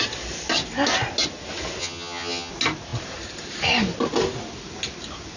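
Eating sounds at a table: scattered short clicks and clinks of dishes and chewing mouth sounds, a handful of separate sounds spaced about a second apart.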